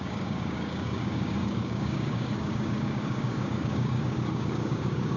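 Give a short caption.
Engine noise growing steadily louder.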